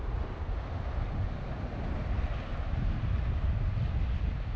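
Small waves washing over a flat rock shelf and shallow shore, with a steady rumbling of wind on the microphone underneath.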